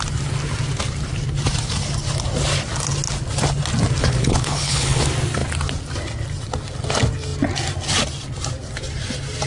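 Rope rustling and scraping as it is drawn around a bundle of dry firewood sticks, with scattered small clicks of wood knocking against wood.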